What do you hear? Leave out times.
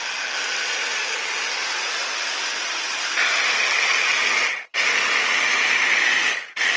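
Electric jigsaw cutting through a wooden board, its motor running steadily under the rasp of the reciprocating blade.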